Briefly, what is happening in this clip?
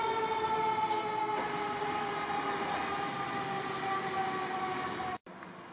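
Fire truck sirens.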